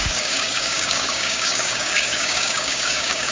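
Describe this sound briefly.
Water falling into a pond, trickling and splashing steadily as a submersible pump keeps it circulating.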